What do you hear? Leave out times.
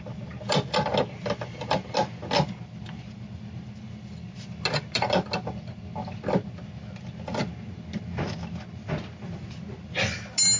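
A steel wrench clicking and scraping irregularly on the brass terminal nut of a galvanic isolator's ground wire as the nut is loosened.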